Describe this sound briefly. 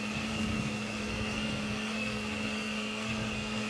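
Electric countertop blender running steadily at a constant pitch, blending milk.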